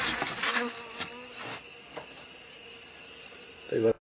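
Night insects trilling steadily at a high pitch, with a short low buzz about a second in and a few light handling clicks. A brief thump near the end is the loudest sound.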